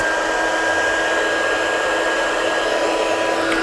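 Craft heat gun for embossing running steadily: a constant rush of blown air with a steady whine, heating to melt clear embossing powder on a die-cut sentiment.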